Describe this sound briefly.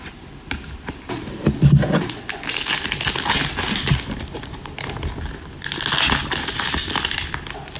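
Foil trading-card pack wrapper being torn open and crumpled by hand, crinkling in several bursts as it rips apart in pieces.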